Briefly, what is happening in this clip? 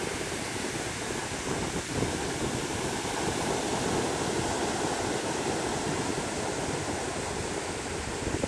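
Wind buffeting the microphone over the steady wash of ocean surf breaking on a sandy beach.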